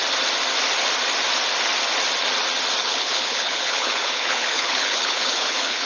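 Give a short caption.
Wind rushing over an externally mounted camera on a Storch light aircraft in low flight, with the engine and propeller drone underneath.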